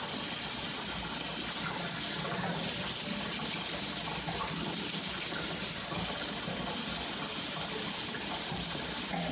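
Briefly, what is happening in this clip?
Kitchen faucet running steadily into a sink, its sound dipping briefly a few times.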